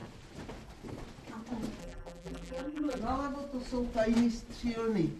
Gorlice, Vysehrad fortification underground system, Prague, Czech Republic - Inside the Gorlice
Excursion to the underground defense system of Vysehrad fortification. The Gorlice underground hall served in 18.century as a gathering place for troops, ammunition and food store. In recent history served as well as a bomb shelter and place to store vegetable - probably potatoes.